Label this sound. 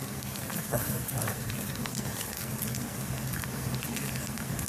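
dog chewing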